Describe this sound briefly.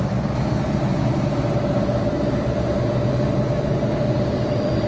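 Large packaged air-conditioning unit running, its compressor and condenser fans giving a steady hum with a constant whine above it, while it is charged with refrigerant from cylinders.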